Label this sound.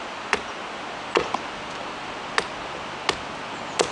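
hatchet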